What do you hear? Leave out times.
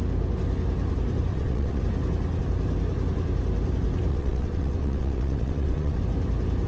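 Engine and road noise heard inside a moving car.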